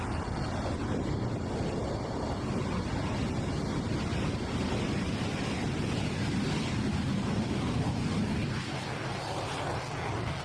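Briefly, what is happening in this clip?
F-16 fighter jet's engine at takeoff power as the jet rolls down the runway and lifts off: a loud, steady rush of jet noise with a deep low end.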